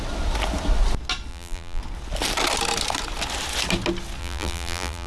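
Footsteps crunching through dry bamboo leaves and twigs, with sharp snaps and cracks, the densest crunching a little after halfway.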